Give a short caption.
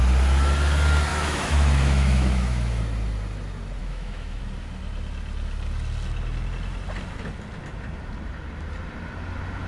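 Motor vehicles passing by on a road.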